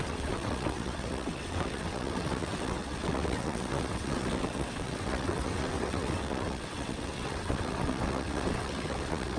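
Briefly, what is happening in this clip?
Passenger train running along the track: a steady, loud rumble and rattle of the coaches' wheels on the rails, with a few sharp clicks.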